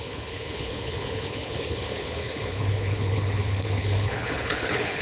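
Jackfruit pieces sizzling quietly in hot oil and masala gravy in an aluminium pressure cooker, with a low hum that comes and goes. Near the end a few sharp clicks as a spoon begins to stir in the pot.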